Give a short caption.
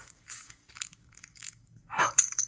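Baby giggling with his fingers in his mouth: a few short, breathy chuckles.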